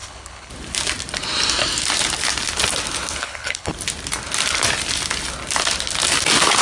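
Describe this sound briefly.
A small packet being handled and torn open.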